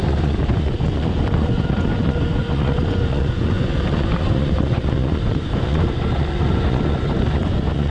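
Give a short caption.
Honda CBR650R's inline-four engine with an aftermarket JP exhaust running steadily under way, its pitch drifting only slowly, with heavy wind noise on the microphone.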